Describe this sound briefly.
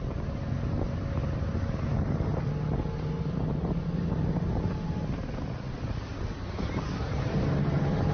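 Motorboat engine running at speed under tow load, with the wake rushing behind the boat and wind buffeting the microphone.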